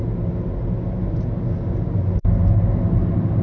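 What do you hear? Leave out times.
Inside the cabin of a Maruti Suzuki Baleno on the move.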